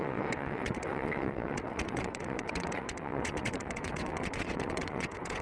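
Wind rushing over the microphone of a camera mounted on a bicycle racing at speed, with road and bike noise and many irregular sharp clicks.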